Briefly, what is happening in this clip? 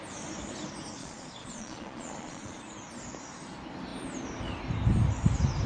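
A flock of small birds twittering from the trees, many short high chirps and falling notes overlapping throughout.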